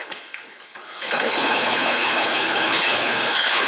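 Bandsaw switched on with a click a little over a second in, its motor and blade then running steadily with a low hum. Near the end a louder, hissing grind joins as a small metal air fitting held in pliers is fed into the blade.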